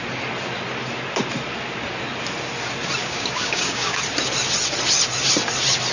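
Rubbing and scraping handling noise as the fishing pole is drawn back: a single click about a second in, then a run of scratchy rustles that grows busier toward the end.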